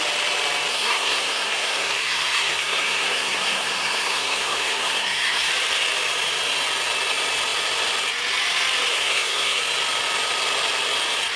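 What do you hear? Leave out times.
Angle grinder with a thin cut-off disc cutting a row of notches into the steel spine of a knife blade.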